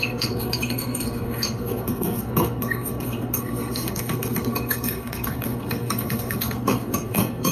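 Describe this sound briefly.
A metal fork whisking flour and milk into batter in a glass bowl.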